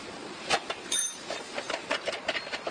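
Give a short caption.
Ratchet wrench clicking rapidly as it tightens the bolts for a running-board side step's mounting brackets under the car's sill.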